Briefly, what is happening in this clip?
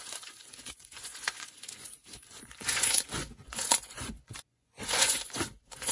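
Hands stretching, squeezing and pressing a semi-foam slime packed with foam beads, giving quick runs of crackly crunches and small bubble pops.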